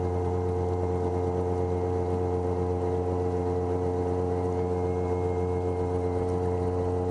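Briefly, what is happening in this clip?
A small boat's engine running steadily under way.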